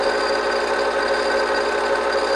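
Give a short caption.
Home-movie film projector running: a steady mechanical whir with a constant hum.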